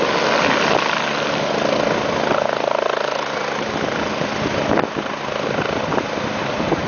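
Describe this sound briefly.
Light helicopter running at flight power as it lifts off and hovers low.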